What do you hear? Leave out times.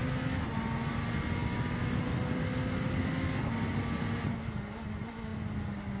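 Mazda prototype race car's turbocharged 2.0-litre four-cylinder engine running hard, heard from inside the cockpit. Its pitch climbs under acceleration and drops off several times when slowing for corners, over a constant rush of wind and tyre noise.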